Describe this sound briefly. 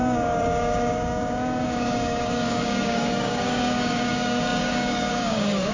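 FPV racing quadcopter's brushless motors whining, one steady pitch that swells and dips with the throttle.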